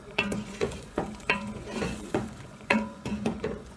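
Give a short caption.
Wooden spoon stirring chunks of meat in a thick sauce in a cooking pot.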